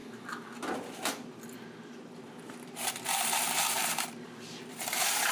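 Quarters pouring out of a washer's metal coin box into a bucket in two long jangling rushes, about three and five seconds in. A couple of sharp clicks come about a second in, from the coin-vault lock and box.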